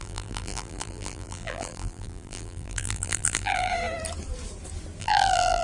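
Baby Alexandrine parakeet being spoon-fed Cerelac: light clicks as it feeds from the metal spoon, then two pitched begging calls, a short one a little past halfway and a longer one near the end.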